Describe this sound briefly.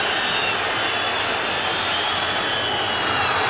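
Football stadium crowd noise: continuous chanting and shouting from the stands.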